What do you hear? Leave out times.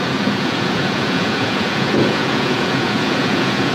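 Steady in-flight noise inside a small aircraft's canopied cockpit, a constant rush of air and engine noise, with a few brief knocks.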